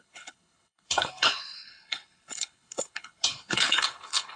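Stainless steel mixing bowl knocked several times, ringing briefly after the first two knocks, with a cluster of knocks near the end.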